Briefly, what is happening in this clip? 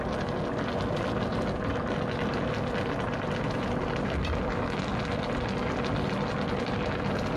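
Bulgogi-mushroom hot pot broth simmering in a wide stainless-steel pot, a steady fizzing crackle of bubbles.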